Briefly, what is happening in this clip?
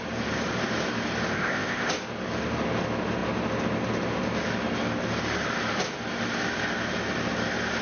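Tractor-driven Hustler Chainless 2000 bale processor with Hurricane attachment running steadily under the tractor engine's drone, throwing straw bedding: a continuous mechanical rush with a few brief dips in level.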